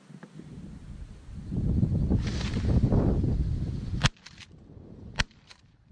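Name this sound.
waterfowl flock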